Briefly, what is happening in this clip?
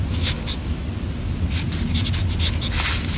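Pencil writing on paper.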